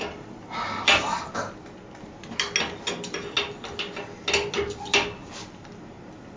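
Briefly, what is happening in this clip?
Irregular metallic clinks and scrapes of a wrench working the bolts on a boiler's tankless-coil cover plate, whose gasket is leaking.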